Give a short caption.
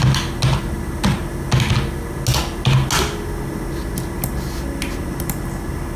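Typing on a computer keyboard.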